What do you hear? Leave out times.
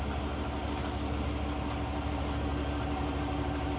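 Pickup truck engine idling steadily.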